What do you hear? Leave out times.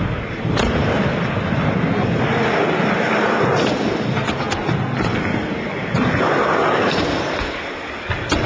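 Skateboard wheels rolling over the ramps of a skatepark, a continuous rumble.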